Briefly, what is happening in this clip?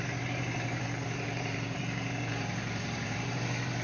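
HT20 garden tractor engine running steadily on its first cold start after long storage.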